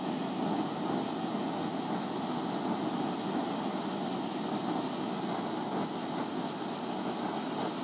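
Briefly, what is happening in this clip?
Homemade petrol-air jeweller's torch, fed with compressor air passed through gasoline, burning with a steady hiss while its flame melts a small piece of copper.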